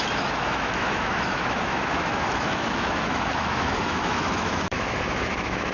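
Steady rushing noise, then from a little past halfway a helicopter's rotor beating rapidly and evenly overhead.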